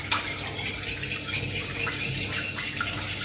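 Wire whisk beating milk, water and egg in a glass bowl: rapid, uneven clicking of the wires against the glass over the sloshing of the liquid.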